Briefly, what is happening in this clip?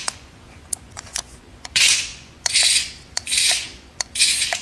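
A cat hissing at a toy snake: a run of short, sharp hisses with spitting clicks.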